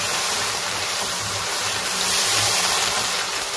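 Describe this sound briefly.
Minced meat, onions and freshly added tomato puree sizzling in hot oil in a kadai, a steady hiss, while a silicone spatula stirs it through.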